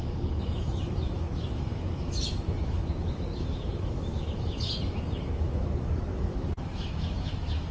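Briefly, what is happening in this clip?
Birds chirping.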